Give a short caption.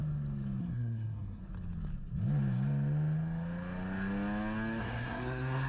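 Nissan 350Z's 3.5-litre V6 through a loud exhaust, repeatedly building revs and dropping back as the car speeds up and slows down in a run of stops to bed in new brake pads and rotors.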